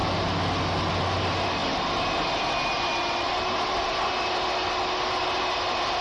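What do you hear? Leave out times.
Electric magnetic drill press running steadily under load, its combination drill-and-tap bit being fed by hand into a steel beam.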